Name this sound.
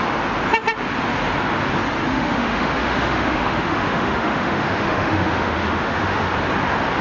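ambulance siren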